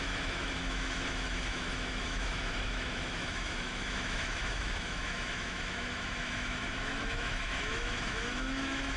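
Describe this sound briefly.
Snowmobile engine running at speed.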